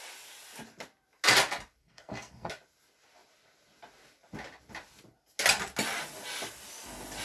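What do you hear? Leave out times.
Handling noises while ironing with a steam iron: a few short knocks and scuffs as the iron is set down and moved about over the cloth.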